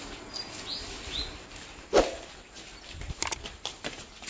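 Outdoor ambience with a few short high bird chirps, then one loud, short animal call with a falling pitch about two seconds in. A run of sharp clicks follows near the end.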